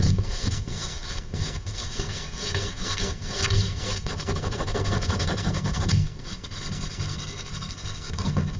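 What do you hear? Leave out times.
Charcoal pencil and fingers working on medium-surface sketch paper.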